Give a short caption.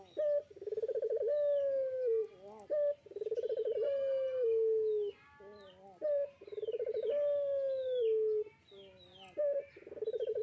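Male ringneck dove (local puter) cooing over and over.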